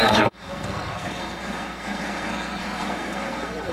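A play-by-play commentator's voice cuts off suddenly about half a second in. After that there is faint basketball arena sound: a low crowd murmur, with the ball being dribbled on the court.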